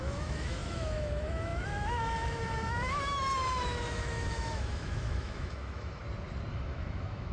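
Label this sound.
RC boat motor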